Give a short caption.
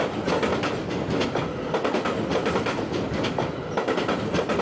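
AMT commuter train's bilevel passenger coaches passing close by, wheels clattering over the rail joints.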